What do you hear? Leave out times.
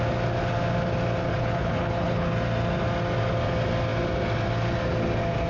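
Snowmobile engine running at a steady cruising speed, its whine holding one pitch.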